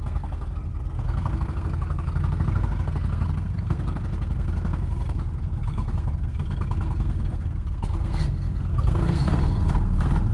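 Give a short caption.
1970 Ford F250's engine running under load as the old truck drives over rough ground, rising and falling with the throttle, with the cab rattling over the bumps.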